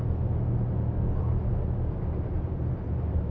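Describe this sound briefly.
Cabin noise of a 2004 Gillig Advantage transit bus under way.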